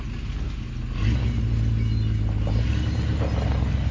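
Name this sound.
van engine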